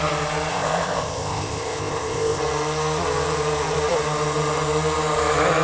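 Autel Evo 2 Pro quadcopter's four propellers humming as it takes off and hovers: a steady buzz with small wavers in pitch as the motors adjust.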